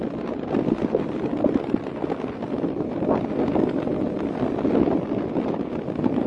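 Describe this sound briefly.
Wind rushing and buffeting on the microphone of a camera carried by a moving rider, a loud, ragged rush that never settles.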